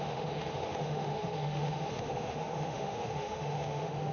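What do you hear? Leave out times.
Stick (SMAW) welding arc on steel pipe, crackling steadily as a 7018 rod is run at about 78 amps for the cap pass.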